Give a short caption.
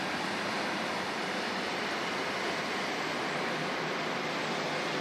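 Large container ship passing close: a steady rush of water from its bow wave over the low, even drone of its engine.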